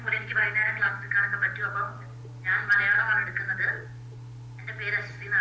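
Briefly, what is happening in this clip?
A person speaking over a video call, the voice thin and phone-like, in three stretches with short pauses, over a steady low electrical hum.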